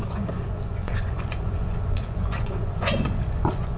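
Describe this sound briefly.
A person eating fried noodles with chopsticks: chewing and drawing noodle strands into the mouth, with a few short clicks and smacks. A steady low hum sits underneath.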